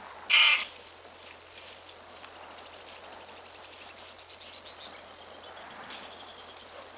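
A common raven gives one short call about half a second in. Then a fast, high ticking trill runs for several seconds, dropping slightly in pitch before it stops.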